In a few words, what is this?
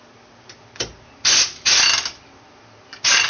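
impact wrench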